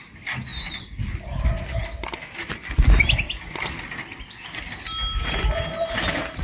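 A European goldfinch released from an open hand and flying off: a brief flutter of wings with a loud bump of handling noise about three seconds in. A few short, high bird chirps come and go around it.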